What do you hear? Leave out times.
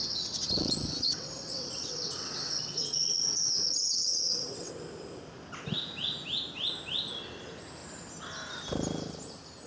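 Several wild songbirds singing and calling at once.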